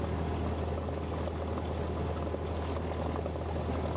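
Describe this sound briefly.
Cessna 172's piston engine and propeller running steadily at low power while taxiing, a steady low drone heard from inside the cabin.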